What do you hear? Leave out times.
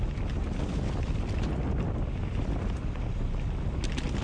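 Wind buffeting the camera microphone of a mountain bike descending fast on a muddy forest track, mixed with the tyres rolling through mud and gravel.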